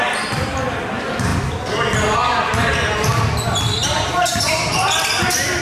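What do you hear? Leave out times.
Basketball game play in a large gym: the ball bouncing repeatedly on the hardwood court, mixed with indistinct shouting from players, coaches and spectators.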